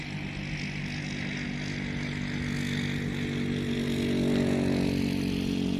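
A vehicle engine running steadily nearby, its hum growing louder to a peak about two-thirds of the way in and then easing off.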